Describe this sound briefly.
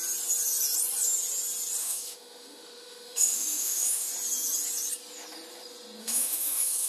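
Compressed-air spray gun hissing in bursts as it sprays clear coat onto wooden boards, with a steady hum underneath.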